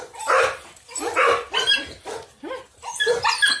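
A dog barking in a quick series of about eight short barks, the loudest about half a second and one and a half seconds in.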